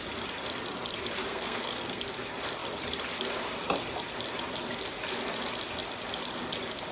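Water running steadily, with one short knock about three and a half seconds in.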